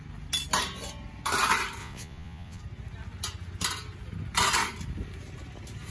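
Steel serving spoons scraping and clinking against stainless-steel rice pots as rice is scooped out and served, several separate short scrapes and clinks over a steady low background rumble.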